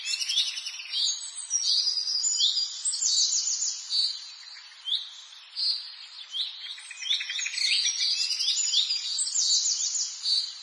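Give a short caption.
Birdsong.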